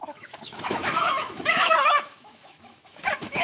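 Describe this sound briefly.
Chickens clucking.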